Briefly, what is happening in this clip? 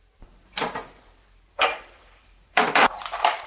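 Household objects being handled.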